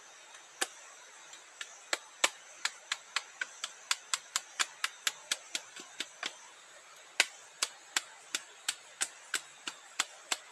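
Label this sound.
machete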